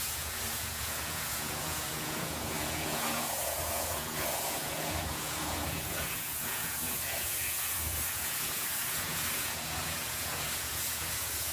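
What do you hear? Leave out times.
Pressure washer cleaning concrete paving: the steady hiss of the high-pressure jet striking the ground, over the even drone of the machine's motor and pump.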